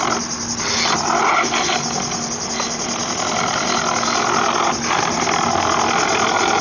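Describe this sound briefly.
Toy radio-controlled Hummer's electric motor and gearbox whirring as it drives.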